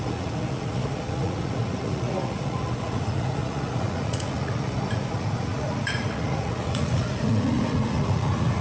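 Kitchenware clinking: a handful of sharp clinks from a ceramic bowl, plates and a wooden spatula against a wok as fried rice is scooped into the bowl and turned out onto a plate, over a steady low hum.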